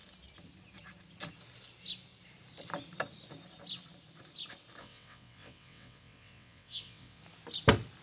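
Light clicks of a plastic chainsaw fuel cap and its retaining wire being handled and fitted, while a bird gives repeated short falling chirps. A single loud thump comes near the end, followed by a rustle.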